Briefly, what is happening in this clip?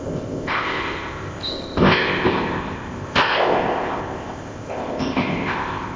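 Real tennis ball strikes echoing around an enclosed court.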